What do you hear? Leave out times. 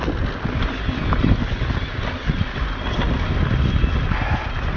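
Electric mountain bike riding a dry, stony dirt singletrack: steady wind rush over the microphone and the rumble of tyres on the trail, with frequent knocks and rattles from the bike over the bumps.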